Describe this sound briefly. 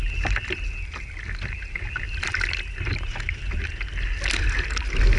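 Water rushing and slapping along the hull of a radio-controlled IOM racing yacht, heard from close on its deck, with a heavy low rumble and many short knocks of spray and chop.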